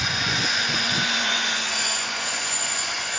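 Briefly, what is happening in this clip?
An 800 mm radio-controlled Boeing P-26 Peashooter model flying overhead: its motor and propeller make a steady high-pitched whine.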